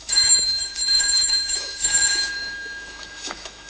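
An electric telephone bell ringing: one continuous trembling ring of about two seconds starting just after the start, then dying away.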